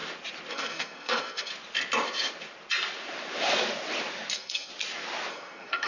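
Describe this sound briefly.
Small metallic clicks, taps and scrapes of a folding bicycle multi-tool's 4 mm hex key turning the fender-strut bolts at a bicycle's front fork.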